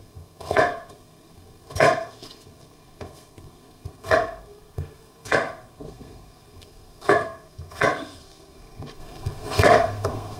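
Large kitchen knife chopping peeled raw potatoes into chunks on a bamboo cutting board: about seven separate knocks of the blade hitting the board, unhurried and a second or two apart, the last one the loudest.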